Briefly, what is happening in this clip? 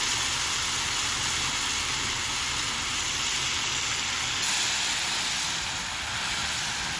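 Marinated kalbi beef short ribs sizzling on a hot Blackstone griddle's flat steel top.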